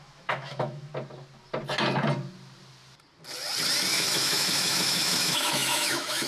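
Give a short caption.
Power drill with a twist bit drilling into the steel lip of a tractor loader bucket, in three runs with a short break between each, the motor's pitch rising as it spins up; the holes are for bolting on a tooth bar.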